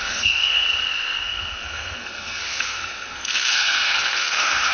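Ice rink game noise: hiss-like skating and arena sound, with a steady high tone lasting about two seconds starting about half a second in, and the noise growing louder from about three and a half seconds in.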